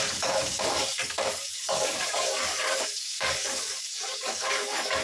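Chopped onion and garlic sizzling in oil in a metal wok while a metal spatula stirs them, scraping and tapping against the pan at an irregular pace.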